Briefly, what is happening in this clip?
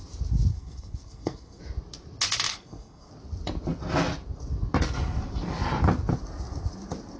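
Metal parts of an old hand drill being handled on a workbench: irregular clinks and knocks, with a few sharper metallic clicks among duller thumps.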